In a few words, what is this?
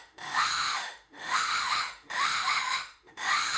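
predator call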